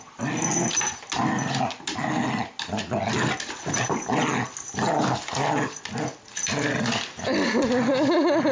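A kelpie and a puppy play-fighting, growling in short bursts again and again. Near the end one gives a longer, higher growl whose pitch wavers up and down.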